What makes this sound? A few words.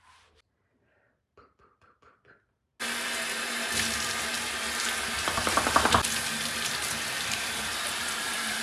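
bathtub faucet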